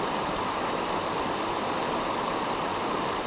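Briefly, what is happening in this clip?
Small waterfall spilling over mossy rock: a steady rush of falling water.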